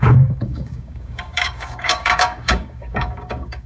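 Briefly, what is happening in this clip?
Scattered metallic clicks and clinks as a brake caliper bolt is handled and threaded into a rear disc brake caliper.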